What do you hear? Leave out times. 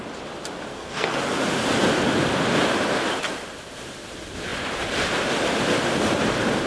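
Ocean surf washing onto the beach. Two swells of wave noise.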